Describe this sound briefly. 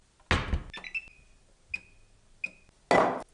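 Kitchen preparation sounds: a dry ingredient and liquids poured into stainless steel pots and a frying pan, with rustling and several sharp clanks and knocks of utensils against the cookware. A few short high beeps are heard between them.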